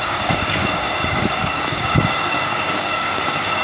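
Aquarium diaphragm air pumps humming steadily as they inflate a paddling pool, with a few short low thumps, the loudest about two seconds in.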